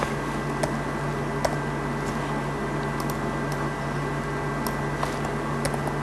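Light, scattered clicks of a computer mouse being clicked, about ten over a few seconds, over a steady low hum.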